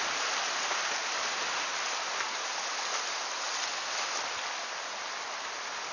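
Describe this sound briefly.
Fast whitewater river rushing over rocky rapids, heard from water level in a kayak: a steady, loud hiss of flowing water.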